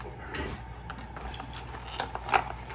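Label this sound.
toy handling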